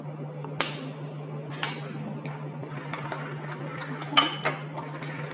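Metal spoon clinking against a ceramic bowl while stirring mashed dates softened in hot water: several separate clinks, the loudest about four seconds in, over a steady low hum.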